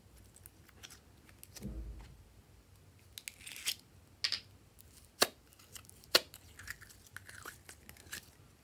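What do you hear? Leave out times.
Hands working glossy slime: irregular sticky clicks, pops and crackles as the slime is pulled, stretched and pressed down into the trays.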